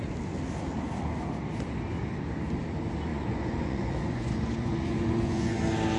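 A distant engine drone with a steady hum that swells a little louder past the midpoint and eases off near the end, over a low rumble.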